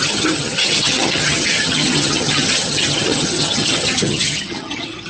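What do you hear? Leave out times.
Bathroom tap running into a sink, with splashing as a face is rinsed off.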